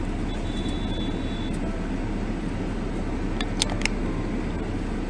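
Steady engine and road noise inside a car's cabin. A short, thin, high beep sounds a little after the start and lasts about a second, and two sharp clicks come close together about three and a half seconds in.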